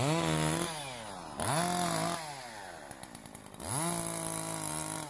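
Petrol chainsaw revved in short bursts, three times, each rising quickly to full speed, holding briefly, then dropping back toward idle, as it bucks a felled birch trunk.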